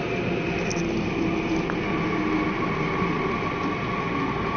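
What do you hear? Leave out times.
Seoul Subway Line 9 train running, heard from inside the car.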